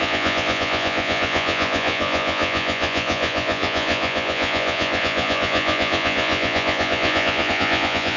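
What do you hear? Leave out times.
Power tiller's single-cylinder diesel engine running steadily with an even, rapid beat, driving a home-made water pump under load. Water rushes from the pump's outlet pipe alongside the engine.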